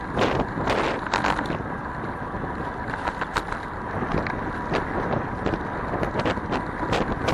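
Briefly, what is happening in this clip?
Wind buffeting the microphone of a camera riding on a bicycle in city traffic, with road noise and frequent short clicks and knocks throughout.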